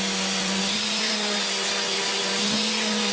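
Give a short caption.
Woodworking tools in three stretches.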